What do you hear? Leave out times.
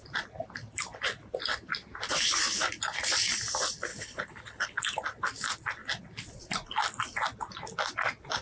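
Close-miked chewing of raw tomato and rice, with many small wet clicks, crunches and smacks.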